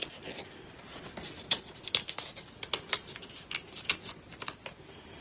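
Cardboard game components being handled: a string of light, irregular clicks and taps with a little rustling.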